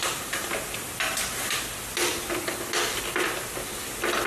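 Screw being turned by hand into the plastic rear speaker holder: a dozen or so short, irregular clicks, about two a second, as the driver is worked round until the screw is tight.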